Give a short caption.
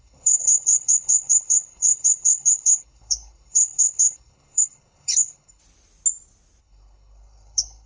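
Blue-crowned hanging parrot giving thin, very high tsit calls, singly and in quick runs, with a brief buzzy chatter.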